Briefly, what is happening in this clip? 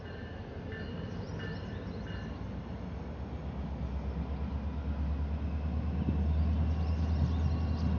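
BNSF GP25X and GP40M diesel-electric locomotives approaching slowly, their engines' low drone growing steadily louder.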